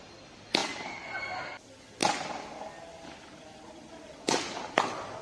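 Cricket batting practice in the nets: four sharp cracks of a leather ball on the bat and the pitch, each ringing on in an echo, the last two about half a second apart.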